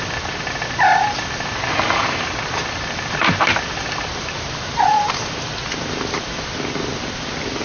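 Siamese mother cat and nursing kittens purring softly, with two short squeaky mews that drop in pitch and a single sharp click about halfway through.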